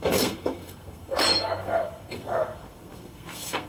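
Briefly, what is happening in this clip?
Screws and a small steel bracket being removed from a copier fuser unit and set down on the bench: several sharp clicks and knocks.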